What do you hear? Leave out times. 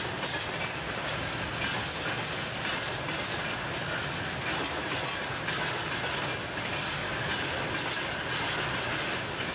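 A freight train of railway tank cars rolling past close by: a steady rolling noise from the wheels, with their clacking over the rail joints running through it.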